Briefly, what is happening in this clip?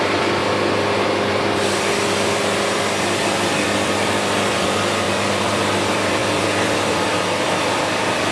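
Band sawmill running steadily with its blade cutting lengthwise through a poplar log: a steady low hum under a dense high rasp.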